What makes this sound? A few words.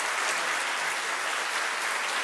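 applause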